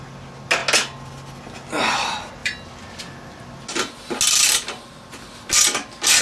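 Metal hand tools, a ratchet and socket wrench, clinking and knocking against a dirt bike's frame and exhaust while the exhaust mounting bolts are undone. Scattered sharp clinks, a few close together, with a brief soft rustle about one and a half seconds in.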